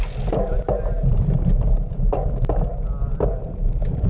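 Irregular sharp clicks and knocks, a few of them spread across the moment, over a steady low rumble, with faint voices in the background.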